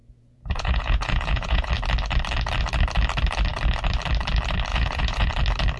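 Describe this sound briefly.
Fast typing on a GMK67S mechanical keyboard with Gateron Ultra Glory Pro Yellow switches and Womier double-shot PBT keycaps.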